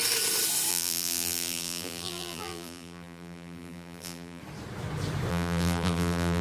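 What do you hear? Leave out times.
Workshop machinery.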